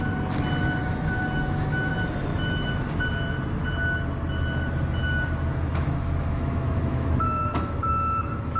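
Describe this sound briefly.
Taylor forklift's backup alarm beeping steadily over its running engine, whose whine rises and falls as it works.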